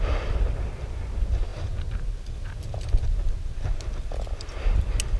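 Wind buffeting a head-mounted camera's microphone while a climber moves up the rock, with hands and shoes scuffing on stone and a few sharp clicks of climbing gear about five seconds in.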